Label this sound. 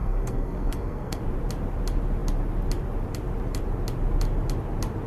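clicks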